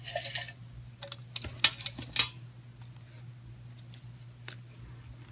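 Folded paper slips rustling and clicking against a small metal pail as a hand rummages through them, then a paper slip crinkling as it is unfolded. A handful of short crinkles in the first two and a half seconds, then only a faint hum.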